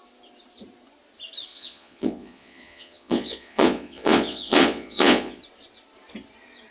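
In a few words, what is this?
hammer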